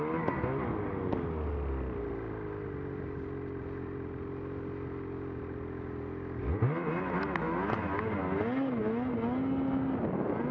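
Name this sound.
snowmobile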